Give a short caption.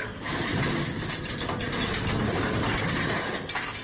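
Scrap metal clattering, banging and crashing as a crane's lifting magnet pulls it off a trailer and drops it, over the steady running of the machine's engine.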